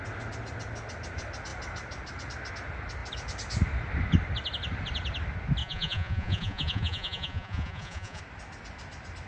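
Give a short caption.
Unseen birds calling in the treetops.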